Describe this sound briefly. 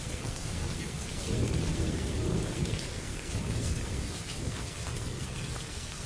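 Steady rain falling.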